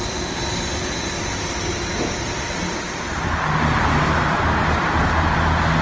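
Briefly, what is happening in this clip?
Road traffic with city buses and cars passing.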